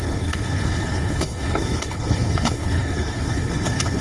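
Steady low machine hum with a steady high-pitched whine from running air-conditioning machinery, with several light sharp clicks from tools being handled.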